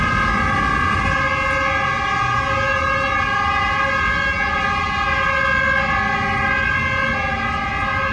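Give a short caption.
Kockum Sonics Delta 4 fire-alarm siren starting up with a slowly rising sound.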